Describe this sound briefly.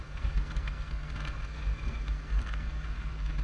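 Touring motorcycle riding at road speed, with heavy wind rumble on the microphone over a steady engine note.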